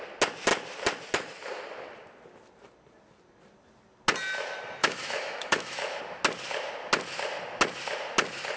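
Pistol shots fired in a practical shooting stage: a quick string of four shots about a third of a second apart, a lull of about three seconds, then around nine more shots at an even pace of roughly two-thirds of a second apart. Each shot leaves a short echo.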